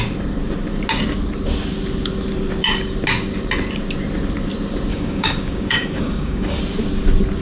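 Metal cutlery clinking against a plate while someone eats: about six sharp clinks, irregularly spaced.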